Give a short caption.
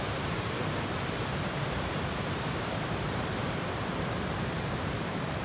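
Steady rushing of Niagara's Horseshoe Falls, an even wall of falling-water noise with no breaks.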